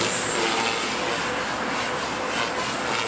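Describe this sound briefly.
JR Forza 450 electric radio-controlled helicopter flying aerobatics: a steady high whine with the buzz of its spinning rotors, holding a constant pitch with small swells as it manoeuvres.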